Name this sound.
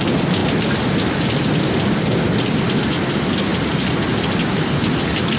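rain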